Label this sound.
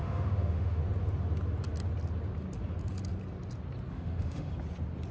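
bus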